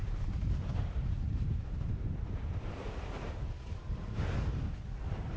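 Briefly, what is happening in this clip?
Wind buffeting the camera's microphone while a Burton Family Tree Pile Driver snowboard slides and carves down packed snow, its edges hissing and scraping across the surface. Several sharper edge scrapes stand out over the steady rush.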